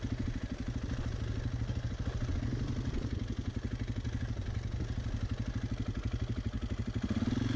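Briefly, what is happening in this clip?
Single-cylinder four-stroke enduro motorcycle engine running under way, its pitch rising and falling with the throttle several times.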